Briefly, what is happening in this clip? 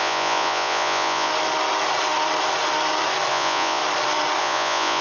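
Electric Craftsman chainsaw running and cutting into a tree stump, its motor whine over the hiss of the chain in the wood. The whine winds down each time the trigger is let off and spins back up when it is squeezed again, a few times over.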